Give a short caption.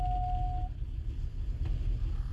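Starter cranking the freshly rebuilt LQ9 6.0 V8 of a 2002 Cadillac Escalade, heard from inside the cab; the engine does not catch.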